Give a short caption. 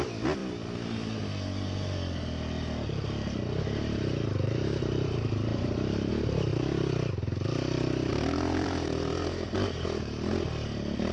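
Off-road racing motorcycle engine being ridden hard, revving up and falling back over and over as the throttle is worked, with knocks and clatter from the bike over rough ground.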